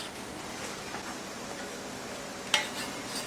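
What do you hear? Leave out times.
Metal utensils clicking and scraping on a flat iron griddle as hotteok are pressed and turned.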